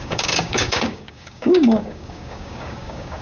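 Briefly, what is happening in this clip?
Cordless electric ratchet with a 13 mm socket working the front sway-bar bushing bolts under a car.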